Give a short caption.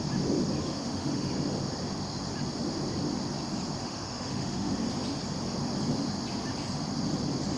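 Steady chorus of crickets, a constant high-pitched trill, with a low, uneven rumble underneath.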